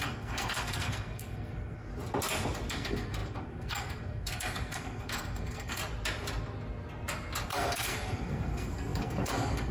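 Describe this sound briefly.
Irregular light clicks and metallic clanks from a stainless steel gas-grill side wing and its metal brackets being handled and fastened, with lock nuts started by hand. About half a dozen sharper knocks stand out among the fainter rattles.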